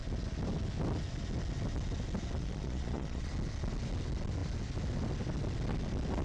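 Loud, steady wind rumble on the microphone of a motorcycle moving at road speed.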